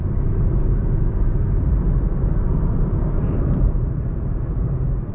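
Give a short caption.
Inside the cabin of a Honda City with an i-VTEC petrol engine at highway speed: a steady low engine and road rumble.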